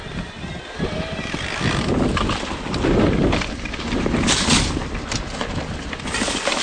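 Cube Stereo Hybrid electric mountain bike riding along a rough trail, with wind rushing over the microphone and the bike's rolling rumble. The rumble swells about one and a half seconds in, and two brief hissing bursts come about four and six seconds in.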